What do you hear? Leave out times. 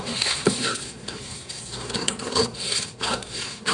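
Steel scissors cutting through brown kraft pattern paper along a curve, a run of irregular snips with the paper sheet rustling and scraping as it is turned.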